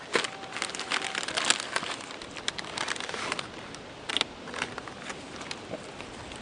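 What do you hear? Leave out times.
Crinkling and rustling of Fritos corn-chip bags being handled and filled, with many scattered sharp clicks and crackles.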